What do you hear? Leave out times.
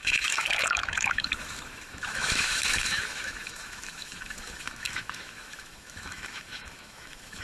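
Water splashing and sloshing right at the microphone as a swimmer moves alongside a boat's hull.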